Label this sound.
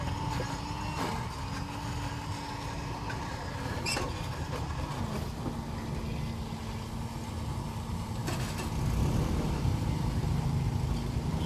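vehicle horn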